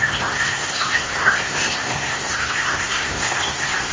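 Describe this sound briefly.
Steady rain falling: a continuous hiss with dense, fine pattering of drops.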